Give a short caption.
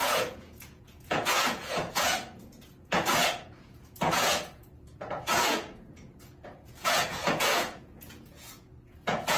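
Hand plane taking shavings off a wooden board in repeated push strokes.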